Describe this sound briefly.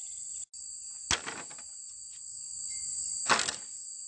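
Chopping blows on wood, first a quick run of about a dozen strikes.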